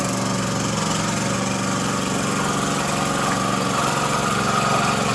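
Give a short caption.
Small engine of a FORT Alien HY 5.2 tracked mini dumper running steadily as the machine drives along, growing louder as it comes closer.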